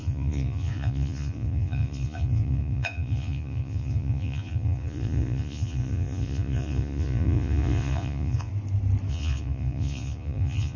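Silicone spatula stirring and squishing wet raw beef mince with yogurt and spices in a glass bowl: irregular soft wet squelches, with small clicks and scrapes where the spatula meets the glass. A steady low hum runs underneath.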